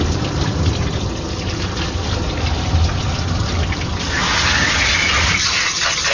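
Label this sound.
water spray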